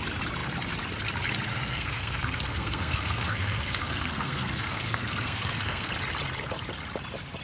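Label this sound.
stream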